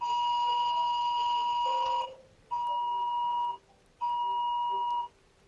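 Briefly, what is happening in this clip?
Mobile phone emergency alert tone sounding a weather warning for heavy rain.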